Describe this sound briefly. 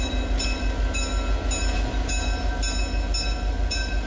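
Diesel locomotive's engine running with a low, steady throb.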